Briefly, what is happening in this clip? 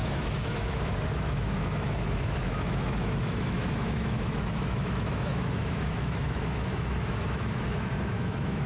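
Continuous road traffic on a city street: cars and motorbikes passing, with engine and tyre noise making up a steady low rumble.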